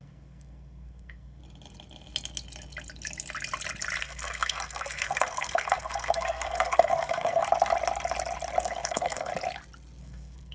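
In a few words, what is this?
pouring liquid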